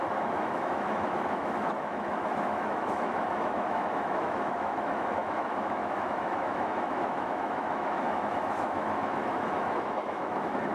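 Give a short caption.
Sotetsu 11000 series electric train running at steady speed, heard from inside motor car MoHa 11801: even rolling noise with a steady whine.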